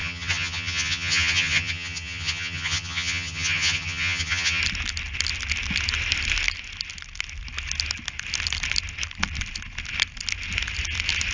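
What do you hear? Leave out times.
Strong wind buffeting the camera's microphone with a heavy low rumble, while sea spray and water drops spatter against the camera housing in a dense crackle of sharp ticks.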